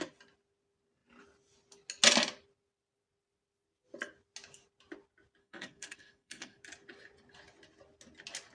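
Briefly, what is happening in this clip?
Irregular sharp clicks and snips of hand wiring work: wire-cutting pliers cutting and stripping insulation on wire, with wire and a plastic modular switchboard being handled.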